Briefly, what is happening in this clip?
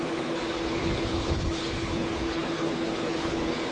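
Boeing 787-9 airliner's GEnx turbofan engines running at taxi power: a steady jet hum and rush with a held tone.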